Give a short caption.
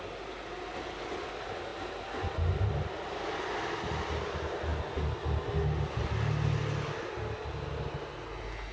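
HB-E210 series hybrid diesel-electric multiple unit pulling away from a station platform: its running noise builds steadily with a faint rising whine as it accelerates, loudest as the cars pass, with a run of low knocks from the wheels as the train goes by.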